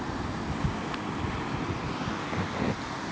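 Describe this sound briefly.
Baltic Sea surf breaking steadily on a sandy beach, with wind gusting on the microphone and a few sharp clicks.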